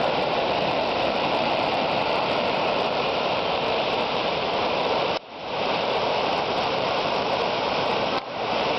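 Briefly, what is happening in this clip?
Waterfall's steady, heavy rush of falling water churning into its plunge pool.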